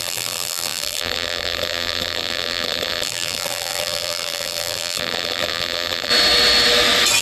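Table saw running and ripping a curly maple board: a steady motor and blade whine with the rough noise of the blade cutting wood. The sound shifts abruptly about every two seconds.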